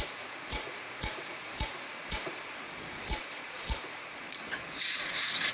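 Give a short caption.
Mallet tapping the impactor to seat a Biomedtrix BFX cementless acetabular cup into the reamed acetabulum.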